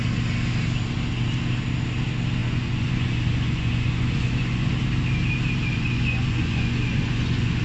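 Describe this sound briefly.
Car engine idling steadily with an even low hum, heard from inside the cabin.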